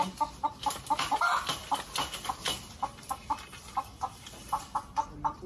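Free-range chickens clucking in a fast run of short, repeated notes, about four a second, with one louder, longer call about one and a half seconds in.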